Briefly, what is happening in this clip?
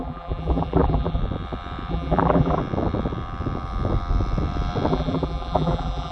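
Homemade fixed-wing drone's motor and propeller running at a steady pitch in flight, over heavy wind noise on the microphone.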